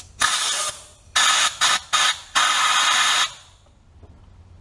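Compressed-air blow gun blasting into an open injector bore on a Cummins 12-valve diesel to clear out dirt after the injector has been pulled: several short blasts of rushing air, the last about a second long, then it stops.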